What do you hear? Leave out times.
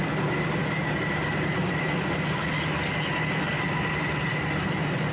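Bandsaw running and slitting a 1¼-inch brass round bar lengthwise, the stock pushed into the blade with a lead hammer. A loud, steady cutting noise with a low hum under a thin high whine.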